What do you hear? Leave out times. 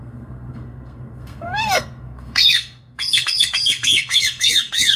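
Indian ringneck parakeet calling: short bent-pitch calls in twos.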